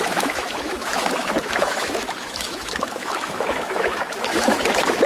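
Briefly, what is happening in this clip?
Kayak paddle blades dipping and splashing in shallow river water, an uneven run of small splashes and drips from the strokes.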